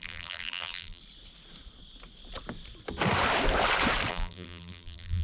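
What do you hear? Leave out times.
Water sloshing and trickling against a kayak on the lake.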